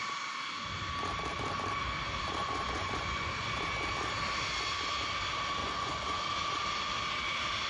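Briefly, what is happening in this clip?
Jet engines of a B-52H Stratofortress running at low taxi power: a steady, high whine over a rushing noise.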